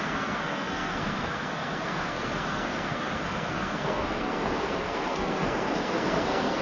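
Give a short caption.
Small waves breaking and washing onto a pebble beach, a steady surf hiss.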